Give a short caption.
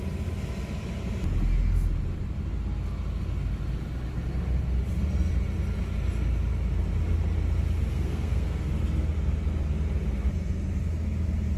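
Heavy diesel engines of bulldozers working in mud, running steadily with a deep rumble.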